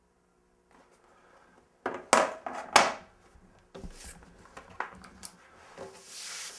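Film clapperboard being clapped: two loud sharp claps about two-thirds of a second apart, each with a short ringing tail. Lighter knocks and rustling handling noise follow.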